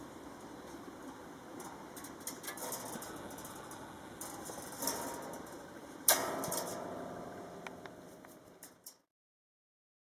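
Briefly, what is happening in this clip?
Fencing wire clicking and scraping as the cut tails of a figure-8 knot are wrapped tight around the line wire with a hand tool.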